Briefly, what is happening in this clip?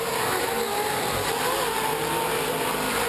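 Several Pro2 short-course off-road race trucks' V8 engines running on the track as a constant loud din, their pitch rising and falling as they accelerate and back off through the corners.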